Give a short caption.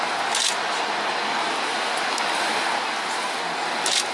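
Steady rush of surf breaking on a sandy beach, with a few short, sharp clicks scattered through it.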